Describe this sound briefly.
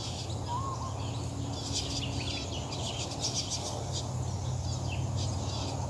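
A flock of long-tailed finches chirping densely over a steady low rumble, with a few short up-slurred call notes among the chirps.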